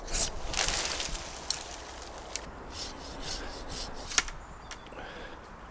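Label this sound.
pruning saw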